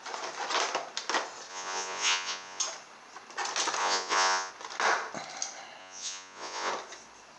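Plastic toy train pieces being handled and lifted out of their moulded plastic packaging tray: irregular clicks, rattles and scrapes, with two louder knocks about four and a half seconds in.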